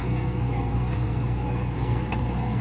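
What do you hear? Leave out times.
Hitachi Zaxis 110 excavator running a hydraulic mulcher head that grinds already-chipped oil palm trunk material into the soil. The engine and spinning rotor make a steady hum, broken by scattered sharp cracks of wood and debris being shredded.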